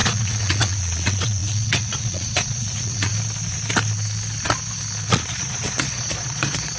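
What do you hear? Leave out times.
Two hand hoes chopping into grassy soil.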